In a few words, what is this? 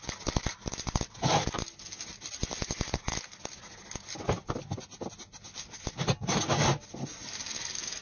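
spray paint can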